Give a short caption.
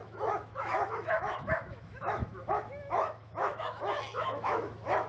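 Dogs barking and yipping without a break, the calls crowding one another.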